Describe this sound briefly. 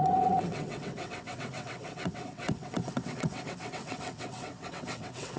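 Car engine revving as the accelerator pedal is pumped.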